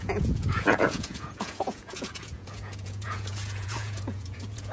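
A husky and a large white dog making short vocal sounds at each other in play, loudest in the first couple of seconds, with panting. A low steady hum sets in about halfway through.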